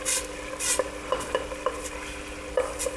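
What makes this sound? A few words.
liquid nitrogen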